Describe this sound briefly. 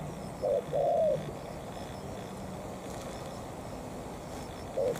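Spotted dove cooing: phrase after phrase of low, even coos.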